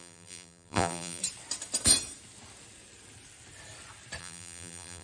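Flat steel spatula scraping and clinking on an iron tawa as a bajra roti is turned over: a scrape about a second in, then a quick run of clinks near two seconds, the loudest. A faint steady hiss follows, with one more light click.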